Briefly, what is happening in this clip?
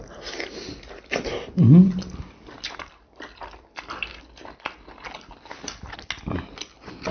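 Close-miked eating of large steamed pork momos: biting and wet chewing, heard as a steady run of short mouth clicks and smacks.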